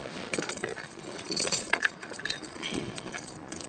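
Light metallic clinks and jangling from fishing pliers and their coiled lanyard being handled while unhooking a crappie, with scattered small clicks throughout.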